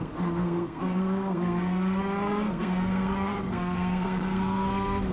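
125 cc two-stroke shifter kart engine heard on board, running high in its rev range with its pitch creeping upward, dipping briefly about half a second in and again about two and a half seconds in, then quieter near the end.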